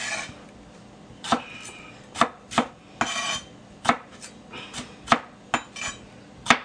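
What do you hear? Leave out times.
Chef's knife chopping tomatillos on a plastic cutting board: an irregular string of sharp knocks as the blade strikes the board, with a few short swishes between them.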